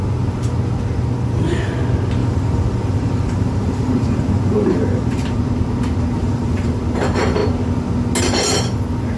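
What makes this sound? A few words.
valve core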